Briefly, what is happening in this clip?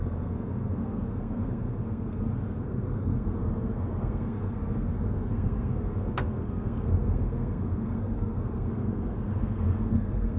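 A car driving on a wet road.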